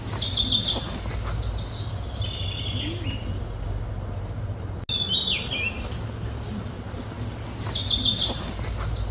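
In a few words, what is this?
bird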